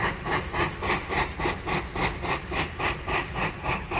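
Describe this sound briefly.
GMAM Garratt articulated steam locomotive hauling a train, its exhaust chuffing in rapid, regular beats with steam hiss.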